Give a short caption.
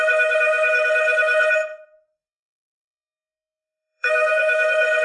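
Telephone ringing.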